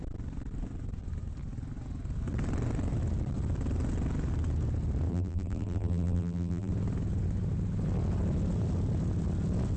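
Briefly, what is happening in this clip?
Quad bike (ATV) engine revving up and down under hard acceleration on a dirt track, recorded from the machine itself. It is loud enough to distort, with wind buffeting on the microphone.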